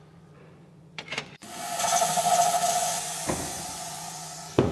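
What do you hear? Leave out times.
Several light knocks and clicks as flashlights are set into the rack of a salt spray test chamber.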